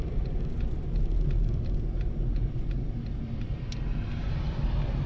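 Steady low rumble of a car driving, heard from inside the cabin: road and engine noise, easing slightly in the second half.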